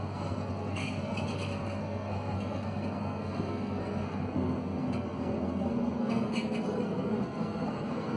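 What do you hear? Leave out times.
Scania DC9 five-cylinder diesel of a Scania K230UB city bus pulling steadily uphill, heard from inside the cabin, the bus in the run-down state the uploader calls typical of this fleet.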